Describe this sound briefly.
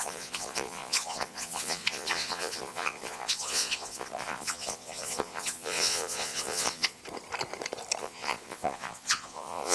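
Close-miked chewing of boneless chicken feet and glass noodles, with many small wet, crunchy clicks.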